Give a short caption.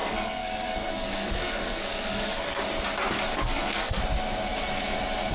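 Desktop inkjet printer running: a steady motor whine with irregular clicks and clacks from the print head and paper feed mechanism.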